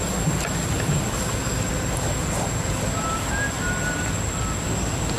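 Forest ambience: a steady high-pitched insect drone over a low rumble, with a single sharp click about half a second in and a few faint short whistles in the middle.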